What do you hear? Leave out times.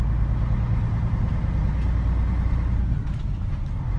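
Inside a Mitsubishi Fuso Aero Star (KC-MP747) city bus: diesel engine and drivetrain running with cabin rattles and clicks.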